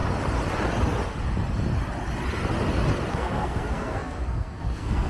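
Wind buffeting the microphone over a steady wash of sea surf, with no distinct sound standing out.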